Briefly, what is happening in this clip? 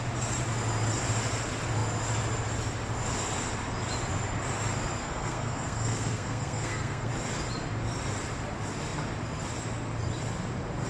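City street traffic: a steady hum of passing vehicles on the road.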